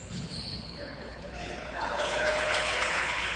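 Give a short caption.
Basketball being dribbled and bounced on a hardwood court, with many short high-pitched squeaks of basketball shoes on the floor, and players and spectators calling out, all echoing in a large gym.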